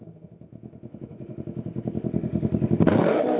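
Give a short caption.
Kawasaki Versys 650's parallel-twin engine idling with short throttle blips.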